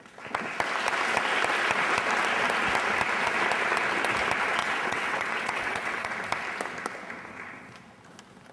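Audience applause that swells up about half a second in, holds steady, and dies away near the end, with a few close, sharp claps standing out.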